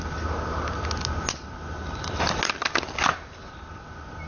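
Sharp clicks and clacks of a cheap break-barrel spring pellet gun being handled and snapped shut after loading a firecracker and lighting its fuse, the loudest clack about three seconds in, over a faint steady hiss.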